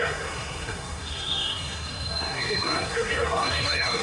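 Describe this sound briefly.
An actor speaking stage dialogue, in short phrases with a pause between them.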